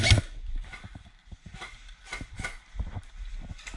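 Footsteps and gear knocking as a player moves across dirt and onto the wooden floor of a bunker. The sound is a string of irregular sharp knocks and clicks after a short loud burst at the very start.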